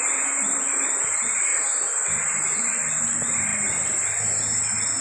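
Rainforest insects droning: a steady high-pitched whine, with a second insect layer just below it pulsing about four times a second.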